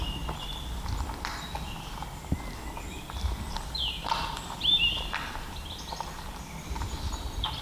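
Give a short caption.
Woodland birds chirping and singing now and then over a low background rumble, with irregular footsteps on a mown grassy path.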